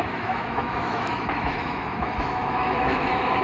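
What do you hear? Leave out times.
Hiroshima Electric Railway streetcar 1901, the former Kyoto City tram 1916, running past. Its wheels click and knock over the rail joints.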